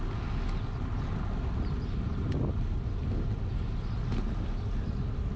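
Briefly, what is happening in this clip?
Steady wind rumble on the microphone and tyre noise from a bicycle rolling along an asphalt road.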